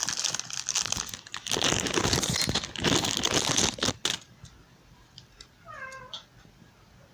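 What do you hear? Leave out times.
Hands unpacking a small cardboard box: cardboard scraping and a plastic bag crinkling in several loud bursts.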